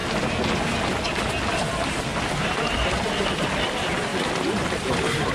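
Footsteps of a large pack of runners on an asphalt road, with scattered voices in the background.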